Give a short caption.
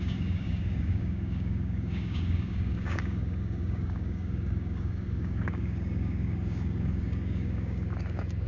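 Harley-Davidson air-cooled V-twin engine idling steadily with an even, low rumble.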